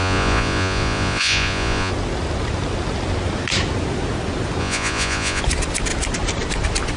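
Two sharp snaps about two seconds apart, then a quick, irregular run of faint clicks over low steady background noise.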